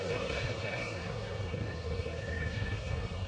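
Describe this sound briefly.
An RF-4E Phantom II's two J79 turbojets running on the runway at low power: a steady high whine over a low rumble.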